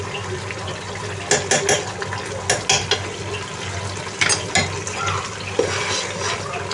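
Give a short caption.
A steel spoon stirring and scraping through thick pea-and-onion masala in a kadhai, with butter melting into it over a low sizzle.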